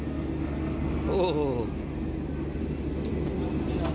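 A steady low rumble of road traffic, with a man's voice briefly about a second in.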